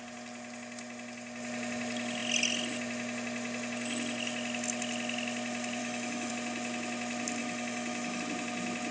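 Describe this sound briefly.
Metal lathe running with a steady motor and gear hum while its cutting tool turns a small metal collar.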